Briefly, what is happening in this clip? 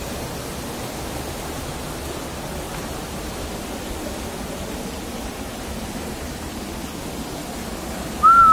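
Mountain stream rushing and cascading over boulders, a steady rush of water.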